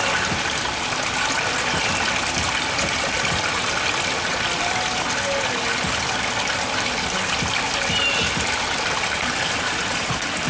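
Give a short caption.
Water trickling steadily through a shallow, rocky pool.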